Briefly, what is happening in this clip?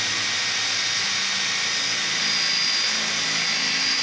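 Cordless drill running as it drills into a bracket.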